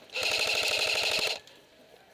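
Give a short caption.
AK-pattern airsoft electric gun firing full-auto in three bursts.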